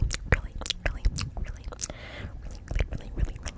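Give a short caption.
ASMR mouth sounds made right at a microphone: a quick, irregular run of wet clicks and pops.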